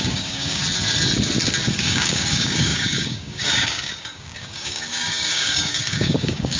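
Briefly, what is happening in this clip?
Homemade electric grass trimmer, a DC 775 motor run on 24 volts spinning a sharpened steel-plate blade, running at high speed and cutting grass and weeds, with rough bursts of chopping as the blade bites into the growth.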